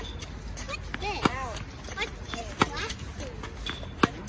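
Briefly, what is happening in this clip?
Tennis balls being struck with rackets and bouncing on a hard court during a ball-feeding drill.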